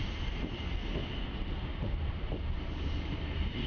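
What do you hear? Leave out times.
Coaches of a Class 43 HST rolling past as the train pulls out.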